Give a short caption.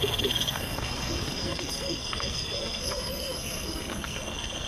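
Night insects chirping in a chorus.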